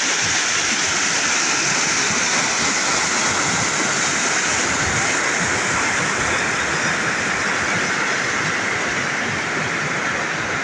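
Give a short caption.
Mountain stream rushing over stones.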